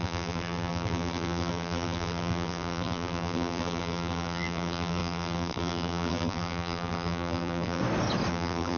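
Outdoor ambience of insects chirping in a steady, evenly pulsing rhythm over a low rumble, with one sharp click about five and a half seconds in.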